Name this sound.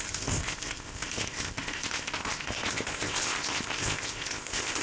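plastic bag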